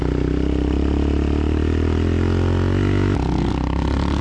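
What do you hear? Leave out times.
Quad bike (ATV) engine running hard under heavy throttle.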